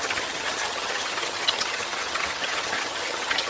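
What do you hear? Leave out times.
Recorded rain: a steady hiss of rainfall with an occasional sharper drop tick.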